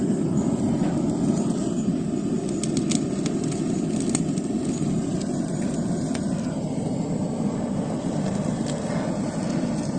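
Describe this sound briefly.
Butane blow torch on a gas canister burning with a steady rushing hiss of flame as it is played over a chicken, with a few sharp crackles scattered through.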